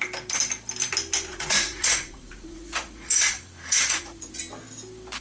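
Metal clicks and clacks of an AK-pattern airsoft rifle with a Daytona gas kit as its bolt and receiver parts are handled and fitted back together. There is a quick run of clacks, a pause, and a second cluster about three seconds in.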